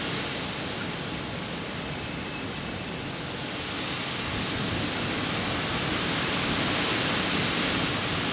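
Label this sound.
wind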